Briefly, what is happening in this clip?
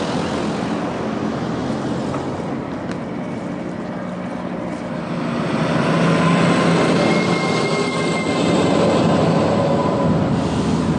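Motor vehicles driving past on the road one after another.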